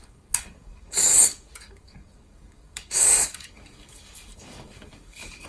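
Two short hisses of an aerosol lubricant spray, each about half a second, sprayed through a straw nozzle onto an electric scooter's rear wheel so that it stops squeaking; a sharp click comes before the first.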